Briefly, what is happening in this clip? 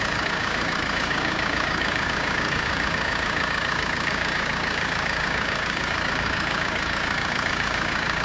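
Italian level-crossing warning bells ringing in a steady rapid stream while the crossing is closed, over the low idle of waiting vehicles' engines.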